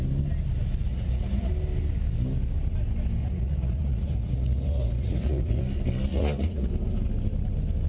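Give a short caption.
1979 VW Golf GTI race car's four-cylinder engine idling steadily, a constant low rumble heard from inside the cabin, with indistinct voices over it now and then.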